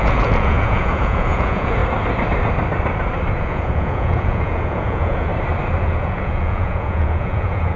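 A train rolling past close by: a loud, steady rumble of wheels on rail.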